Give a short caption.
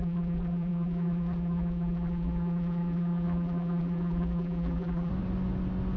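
VW Polo 6N1 track car's engine heard from inside its stripped, caged cabin, held at a steady high pitch for most of the time.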